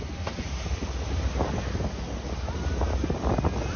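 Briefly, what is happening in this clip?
Wind buffeting the microphone aboard a boat at sea, with waves splashing and a steady low rumble.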